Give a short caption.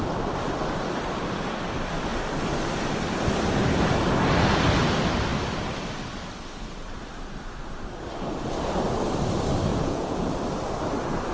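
Ocean surf.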